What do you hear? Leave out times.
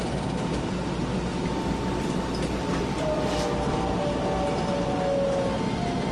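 Keisei 3000 series electric commuter train heard from inside a passenger car while running: a steady rumble and hiss of wheels on rail and running gear.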